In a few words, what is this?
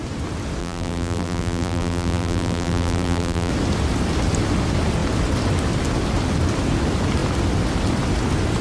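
rain noise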